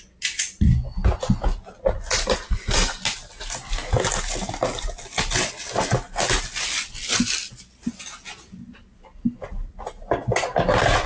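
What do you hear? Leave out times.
A blaster box of trading cards being unwrapped and opened by hand: plastic wrap and cardboard tearing.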